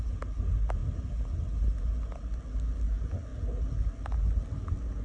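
Wind buffeting the microphone in the rain: an uneven low rumble, with a few scattered sharp ticks.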